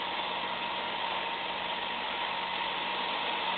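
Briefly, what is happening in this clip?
Robo Kitty 2000 self-cleaning litter box running its cleaning cycle, its globe slowly rotating: a steady motor hum over an even hiss.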